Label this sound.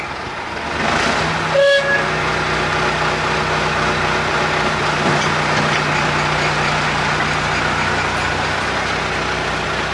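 train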